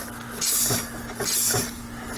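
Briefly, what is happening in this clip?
Hands working at a generator's rubber fuel line and metal hose clamp.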